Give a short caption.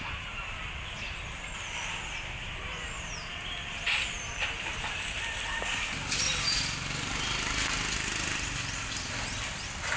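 Outdoor woodland ambience.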